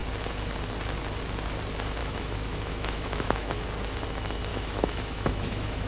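Steady hiss with a low hum and scattered faint clicks and crackles: the surface noise of an old 1930s optical film soundtrack.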